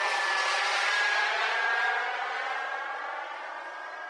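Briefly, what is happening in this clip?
Turbine engine of a radio-controlled Exocet model jet flying past.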